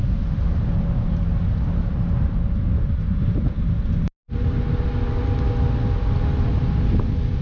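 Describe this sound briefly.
Steady low rumble of vehicle and wind noise, with faint steady tones.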